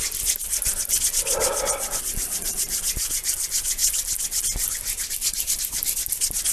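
Two palms rubbed together briskly and loudly close to the microphone: a fast, even swishing of skin on skin, several strokes a second.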